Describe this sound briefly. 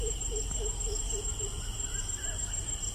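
Night chorus of crickets trilling steadily in a high, continuous ring.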